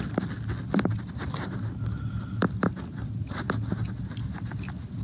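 Scattered sharp clicks and light taps of hands and a small tool working wires loose from a toy train's circuit board, about seven in all, over a low steady hum.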